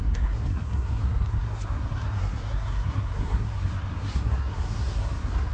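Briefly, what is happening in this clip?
A steady low rumble with the faint trickle of a shallow stream running over pebbles.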